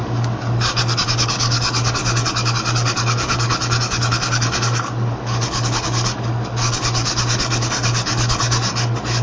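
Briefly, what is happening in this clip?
Coarse sandpaper rubbed rapidly back and forth on the back of a quadcopter propeller blade, taking material off the heavy blade to balance the prop.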